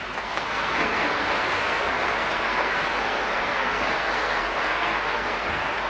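Audience applauding; the clapping starts a moment in, builds within about a second and then holds steady.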